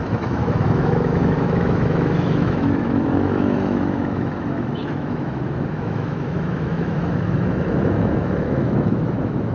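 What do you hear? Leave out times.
Onboard sound of a Suzuki Smash underbone motorcycle riding in town traffic: steady wind rush on the microphone over the running small four-stroke single-cylinder engine.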